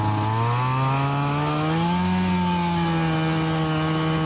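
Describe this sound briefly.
Roll-O-Flex 440 snowmobile's two-stroke engine running under way.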